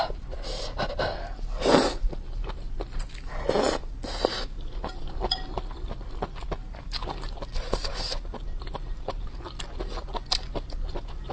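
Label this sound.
eating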